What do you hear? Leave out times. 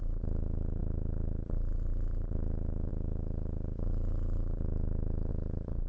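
Tabby cat purring steadily while being stroked by hand.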